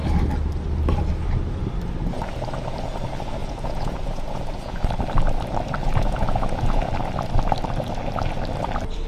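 Thick coconut-based curry bubbling and popping in a metal pan over a wood fire, a dense run of small pops from about one and a half seconds in that stops abruptly about a second before the end. A ladle stirs in the pan at the start.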